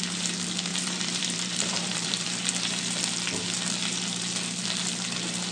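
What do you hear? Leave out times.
Food sizzling in a hot frying pan: a steady crackling hiss over a low steady hum.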